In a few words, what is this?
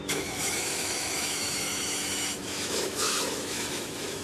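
fire hose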